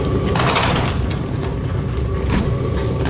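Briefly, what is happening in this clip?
Propane burner of a homemade metal-melting furnace running steadily, with scattered clicks and knocks over it.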